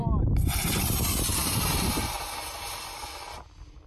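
Estes Saturn V model rocket's motor igniting about half a second in and burning with a loud rushing hiss for about three seconds, fading as the rocket climbs away, then cutting off near the end.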